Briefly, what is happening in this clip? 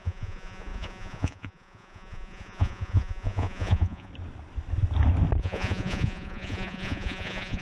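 Whitewater rushing and splashing around and over a kayak as it runs a rapid, with water and wind striking the boat-mounted microphone.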